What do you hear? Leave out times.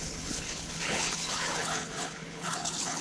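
A thin jet of water spraying onto a car engine's cover and heat shield, hissing and spattering as it rinses off dish-soap foam.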